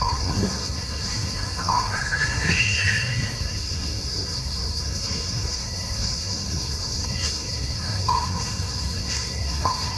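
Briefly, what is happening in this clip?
Forest ambience: a steady high insect drone with birds calling over it. Short single call notes come now and then, and a few times a bird gives a quick phrase of notes stepping down in pitch.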